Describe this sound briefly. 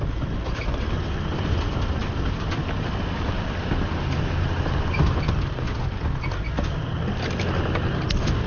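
Toyota LandCruiser 200 Series crawling down a steep, rocky 4WD track with a boat trailer in tow.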